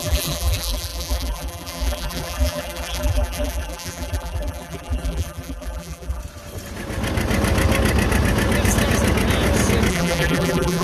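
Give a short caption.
1951 John Deere R's two-cylinder diesel engine running steadily as the tractor pulls a drag harrow across a field.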